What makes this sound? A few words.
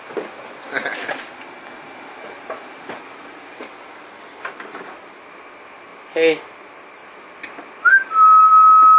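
whistle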